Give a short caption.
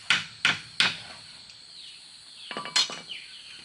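Woodworking.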